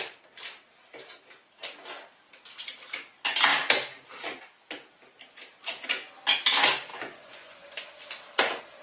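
Strips of double-sided adhesive tape being peeled and pressed onto a ring light, with rustles and clicks of handling in irregular bursts. The sound cuts off suddenly about eight and a half seconds in.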